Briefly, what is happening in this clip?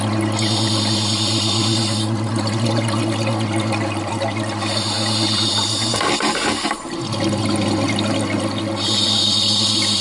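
Underwater recording of a scuba diver breathing through a regulator.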